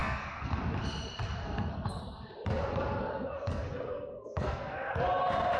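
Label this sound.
thumps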